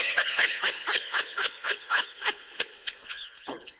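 High-pitched giggling laughter: a quick run of short, rising-and-falling 'hee-hee' bursts that eases off briefly near the end and then comes back loud.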